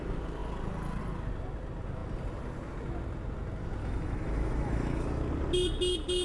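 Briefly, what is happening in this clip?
Steady wind rush and road noise from riding a Yamaha Aerox 155 scooter at road speed.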